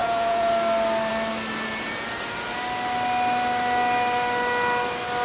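RC airplane's motor in flight, a faint steady whine of several tones that shifts pitch about one and a half seconds in and settles on a new steady pitch a second later, as the throttle changes.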